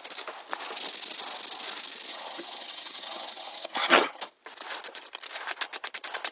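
Fine sandpaper rubbed by hand over the wooden handle of a Stanley No. 1 plane: a faint steady hiss, then from about five seconds in quick short scratchy strokes, several a second.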